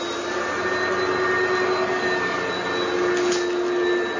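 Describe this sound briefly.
Oreck XL Commercial upright vacuum running steadily with a held whine, broken by occasional sharp crunchy crackles as grit and debris are sucked up from a heavily soiled carpet.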